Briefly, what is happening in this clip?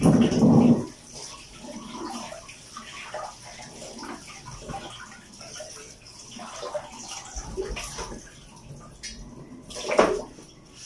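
Water running and splashing at a kitchen sink as a freshly peeled vegetable is washed by hand, with a few louder irregular bursts and knocks.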